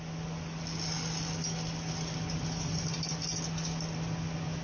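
Dry whole spices (cumin, fennel, black peppercorns, cloves) sliding off a plate and rattling into a steel grinder jar, a patter of small clinks about half a second in that grows busiest a little past the middle, over a steady low hum.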